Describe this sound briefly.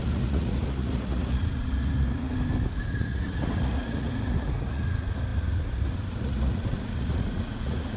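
Wind rushing over a helmet-mounted microphone, with a Kawasaki Ninja 400's parallel-twin engine running underneath at steady cruising speed in fourth gear.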